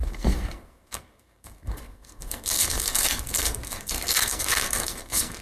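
A trading-card pack wrapper being torn open by hand: a few faint rustles, then a run of crinkling and tearing from about two seconds in that stops shortly before the end.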